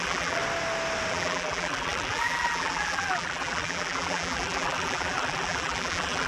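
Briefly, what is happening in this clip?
Wind rushing over the camera microphone during a tandem skydive under an open parachute, a dense steady noise.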